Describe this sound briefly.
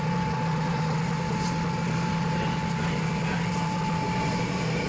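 Brass-melting pit furnace running with an even, loud roar, a steady low hum and a constant high whine.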